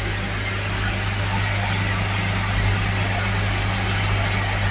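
A steady low machine hum under a hiss, like a motor or fan running.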